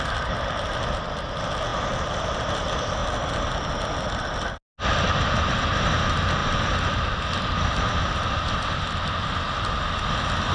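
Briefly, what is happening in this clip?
Motorcycle riding at highway speed: steady wind rush on the microphone over engine and tyre noise.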